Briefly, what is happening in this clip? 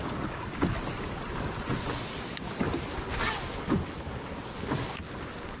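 Small waves lapping and slapping against the hull of a small plastic fishing boat, with wind buffeting the microphone. Several sharp clicks stand out over it.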